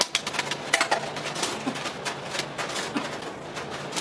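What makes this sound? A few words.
rooster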